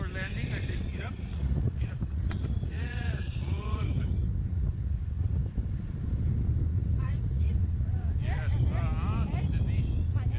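Wind rushing over the microphone of an action camera on a selfie stick in a tandem paraglider flight, a steady low rumble that gets louder about halfway through, with voices calling out over it now and then.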